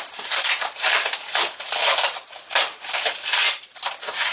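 Plastic packaging and bubble wrap crinkling and rustling in repeated irregular bursts as a wrapped item is handled and unwrapped by hand.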